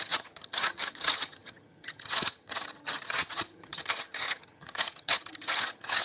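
Plastic clicking and clacking of a 5x5 puzzle cube's layers being turned in quick succession, with a brief pause about two seconds in.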